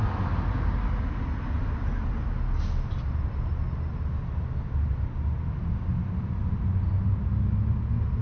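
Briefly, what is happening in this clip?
1954 Jaguar XK120 race car's twin-cam straight-six idling steadily.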